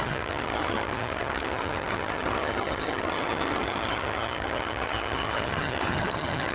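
Outdoor forest and lakeshore ambience: a steady background hiss, with short high trilled phrases of small songbirds about two and five and a half seconds in, and a few low rumbles.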